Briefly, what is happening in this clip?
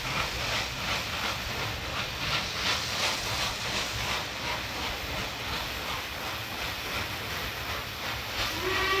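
Double-headed steam locomotives working upgrade: steady rhythmic exhaust beats over a hiss of steam.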